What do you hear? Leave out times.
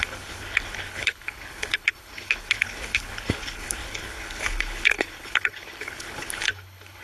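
Underwater GoPro housing on a weighted trolling rig.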